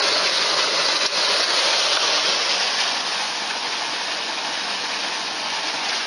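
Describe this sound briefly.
A small mountain stream rushing and splashing over rocks just below the microphone.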